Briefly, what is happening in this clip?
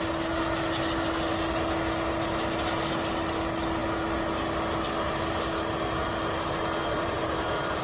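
Rail-mounted track maintenance machine running as it works along the track, a steady mechanical noise, with a backup alarm beeping in quick even pulses through most of it.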